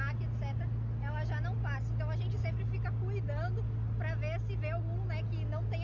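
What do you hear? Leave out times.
Volkswagen Kombi engine running at cruise, heard from inside the cab as a loud, steady low drone.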